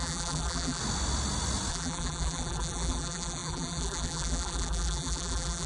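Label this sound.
cicada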